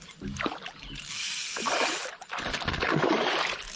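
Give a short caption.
Fishing reel cranked in spells as a hooked smallmouth bass fights on a bent rod.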